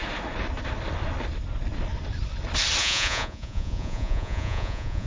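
Oxy-acetylene cutting torch hissing steadily as its flame melts through an aluminium rifle lower receiver, with a much louder burst of hissing about three seconds in that lasts under a second.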